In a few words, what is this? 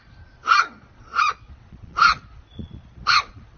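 dog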